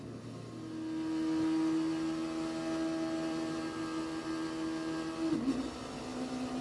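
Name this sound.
motorcycle engine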